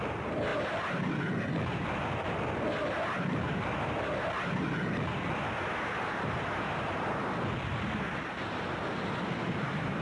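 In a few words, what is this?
jet aircraft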